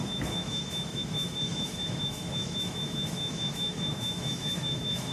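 Steady low background rumble with a constant high-pitched whine running through it.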